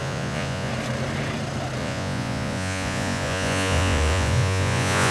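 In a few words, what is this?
car engine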